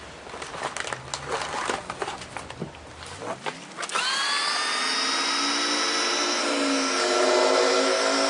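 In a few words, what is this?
heat tool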